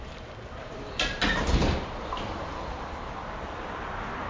exiting the Teleferik on the other side of Macka Park
22 February 2010